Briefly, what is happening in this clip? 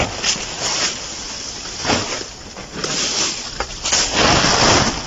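Dry fallen leaves rustling and crunching as they are grabbed by hand and stuffed into a plastic tarp sack, with footsteps through the leaf litter.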